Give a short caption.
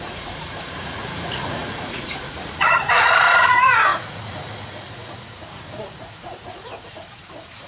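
Aseel chickens in a yard.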